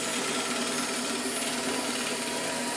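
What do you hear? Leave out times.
Bandsaw running steadily and cutting, a continuous motor hum under the hiss of the blade.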